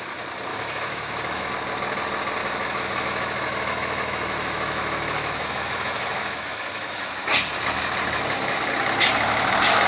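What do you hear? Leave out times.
Iveco Baribbi 190/26 fire engine's diesel engine running, with a few sharp clicks.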